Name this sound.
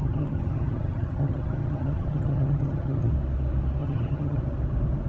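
car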